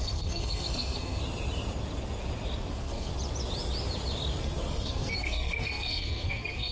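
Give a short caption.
Forest ambience: birds calling and insects chirping.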